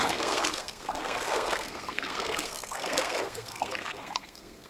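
Irregular splashing and sloshing of water, growing faint about four seconds in.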